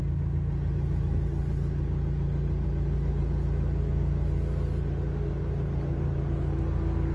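Narrowboat's diesel engine running steadily at low speed, a continuous low rumble.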